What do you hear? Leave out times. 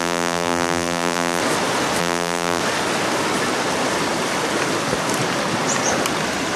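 Shallow river running steadily over rocks and small rapids, a continuous rushing of water.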